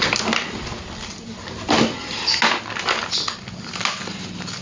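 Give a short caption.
Clear plastic packaging bag crinkling and crackling as hands press and shift the small plastic toy trucks packed inside, with a few sharper clicks and knocks among the rustling.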